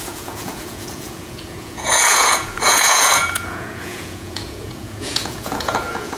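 Two short, crisp rustles about two seconds in, from a hand brushing and shaking the blades of a pot of cat grass.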